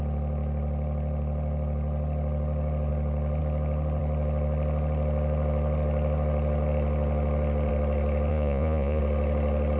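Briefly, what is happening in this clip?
Genesis G70's twin-turbo 3.3-litre V6 at cold-start fast idle through an Ark Performance cat-back exhaust: a steady, deep exhaust drone from the tailpipes.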